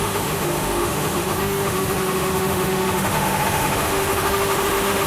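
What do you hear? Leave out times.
Boat outboard motor with its cowling off, running steadily at idle on its first start of the season.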